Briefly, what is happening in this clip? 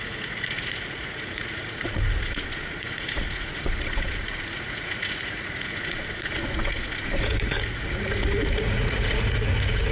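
Underwater ambience picked up by a GoPro in its waterproof housing at depth: a steady crackling hiss with scattered clicks.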